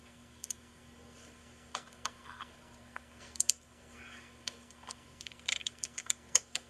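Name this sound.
doorbell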